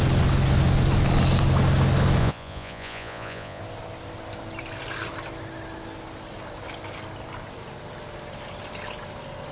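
A boat engine running close by with a steady low hum, cutting off abruptly about two and a half seconds in to a much quieter, steady low hum.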